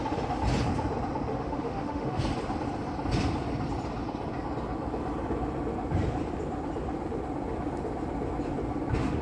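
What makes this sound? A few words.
diesel locomotive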